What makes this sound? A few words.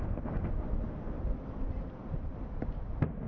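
fireworks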